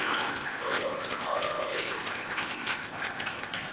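Congregation clapping, a quick scatter of hand claps, with faint voices calling out in response early on; the sound fades over a few seconds.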